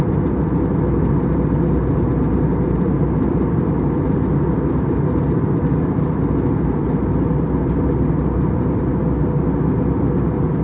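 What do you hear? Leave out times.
Steady cabin noise of an Airbus A320-200 in flight: an even low rush of engines and airflow with a faint steady tone above it.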